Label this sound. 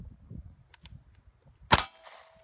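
gunshots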